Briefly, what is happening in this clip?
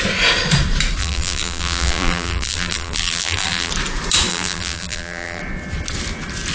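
Ratchet wrench clicking as a spark plug is worked loose and backed out of an Aprilia Tuono V4's front cylinder with a spark plug socket on an extension.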